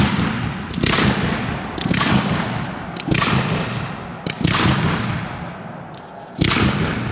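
Firework shells being launched one after another from mortars: about six launch thumps, each followed by a fading hiss as the shell climbs trailing its comet tail.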